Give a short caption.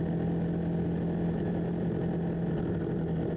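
Motorcycle engine running at a steady, nearly unchanging pitch, heard from the rider's seat.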